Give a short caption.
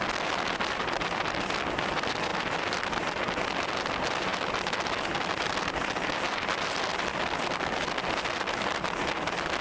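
Steady rush of wind buffeting the microphone, mixed with the running noise of an Ivatt steam locomotive moving at speed.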